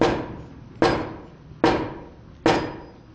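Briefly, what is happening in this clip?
Hand hammer striking hot steel on an anvil, forging a scarf for a forge weld.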